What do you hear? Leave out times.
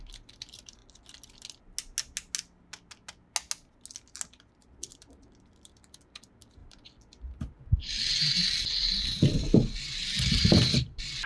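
Small plastic toy figures handled at close range, with quick clicks and taps.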